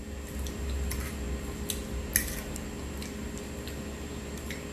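Metal fork clicking and scraping against a plate while scooping chicken pot pie: a few light, scattered clicks, the sharpest about two and a half seconds in, over a low steady hum.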